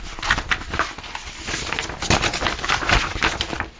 FX Paper moving but not folding
moving leaflets of paper around... pretend to write something on them too for some shi shi shi.